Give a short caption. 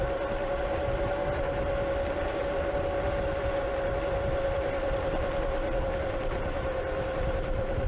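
Brushless outrunner motor of a modified Razor E300 electric scooter whining at a steady pitch that drifts slightly lower, over a continuous low rumble from the ride.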